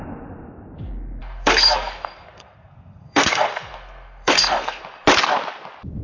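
Four sharp shots from an AR-style rifle: one about one and a half seconds in, then three more over the next two seconds, each with a short ringing tail that fades.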